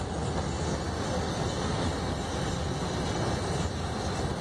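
Freight train wagons rolling across a high viaduct: a steady, low rumble.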